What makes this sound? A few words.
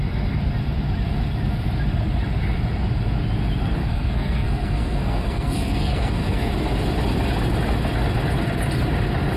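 train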